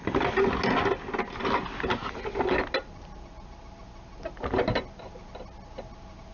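Plastic toy garbage truck and its cardboard packaging being handled by hand: a flurry of clicks and rattles for about three seconds, then a shorter burst about four and a half seconds in.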